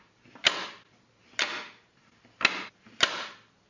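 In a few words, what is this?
knocks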